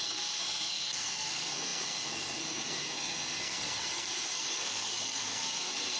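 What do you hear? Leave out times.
Hand-held electric drill fitted with a long mixing rod running steadily, stirring a bucket of water-based distemper paint.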